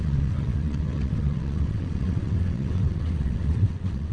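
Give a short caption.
Inside the cabin of an MD-90 on its takeoff roll: a steady low rumble from its rear-mounted IAE V2500 engines at takeoff thrust and from the wheels running on the runway.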